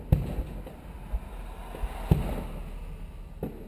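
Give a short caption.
Distant fireworks show: about ten sharp bangs from bursting shells at irregular intervals, some in quick pairs, over a low rumble.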